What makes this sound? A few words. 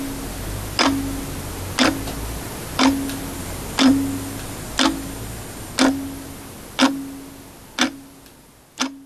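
clock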